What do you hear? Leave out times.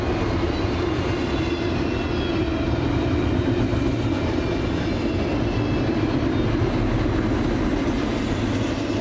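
Double-stack container cars of a freight train rolling past: a steady rumble of steel wheels on rail, with faint high wheel squeals on the curve.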